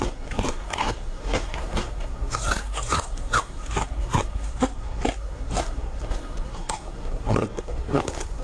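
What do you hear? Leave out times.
Matcha-powder-coated ice cubes being bitten and chewed close to a clip-on microphone.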